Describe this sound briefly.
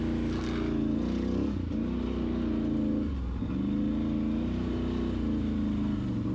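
ATV engine running under load.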